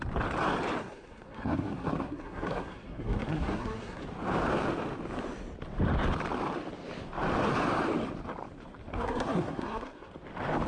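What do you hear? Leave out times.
Head alpine skis carving turns on a packed, groomed snow piste.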